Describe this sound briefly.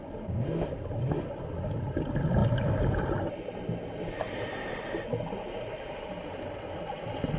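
A scuba diver breathing through a regulator underwater.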